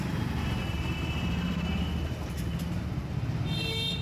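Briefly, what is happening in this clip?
Motorcycle engine running close by as it passes through a narrow lane.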